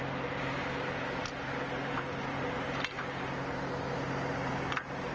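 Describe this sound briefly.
Diesel engine of a Foretravel motorhome idling steadily behind its rear grille, with a few sharp metal clicks and clanks from hitch pins, clips and safety chain being fitted.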